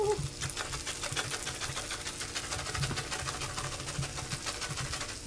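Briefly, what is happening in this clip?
Lemon rubbed back and forth over a flat handheld grater, grating zest in a quick, steady run of rasping strokes.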